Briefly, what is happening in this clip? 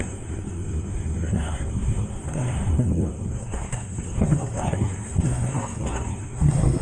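Wind buffeting the microphone over rushing whitewater surf around a stand-up jetski.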